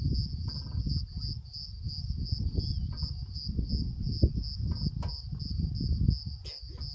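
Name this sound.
insect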